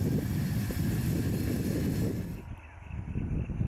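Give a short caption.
Wind buffeting the camera microphone: an irregular low rumble in gusts, with short lulls.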